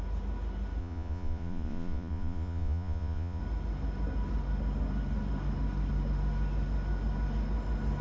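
Diesel freight locomotive heading a quarry train, approaching along the track: a steady low engine rumble that grows gradually louder as it draws nearer.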